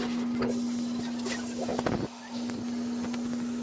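A steady low hum under a faint hiss, with a few light clicks and a soft knock about two seconds in.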